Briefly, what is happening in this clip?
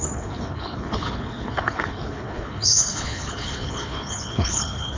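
GEC CS/78/Q 1400 mm ceiling fan running steadily with a low hum and the bearing noise it has always had, from worn bearings, under constant bird chirping.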